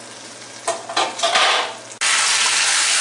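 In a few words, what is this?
frying gravy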